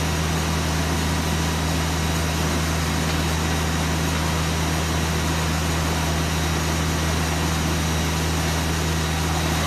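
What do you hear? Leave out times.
Small gasoline engine of a portable water pump running steadily with a low drone.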